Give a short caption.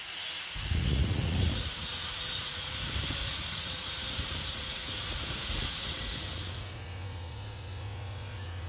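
A drill press runs while drilling a brass guard, with a brief rattle.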